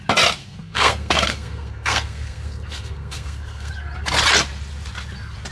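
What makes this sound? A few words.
shovel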